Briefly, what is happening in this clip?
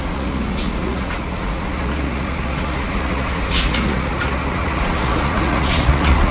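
GMC C7000 dump truck's 8.2-liter Detroit Diesel running as the truck drives up, growing gradually louder, with a short air-brake hiss as it stops.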